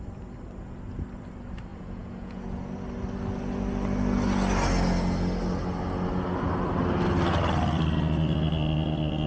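Two motor vehicles drive past one after the other, each growing louder and then fading. The first peaks about halfway through and the second about three seconds later, with a thin high whine after it.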